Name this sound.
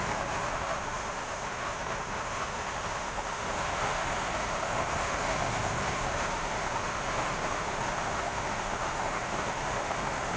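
bandsaw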